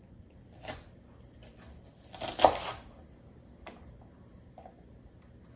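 Chef's knife chopping red onion on a cutting board: a few separate knocks of the blade on the board, the loudest about two and a half seconds in, with fainter cutting sounds between.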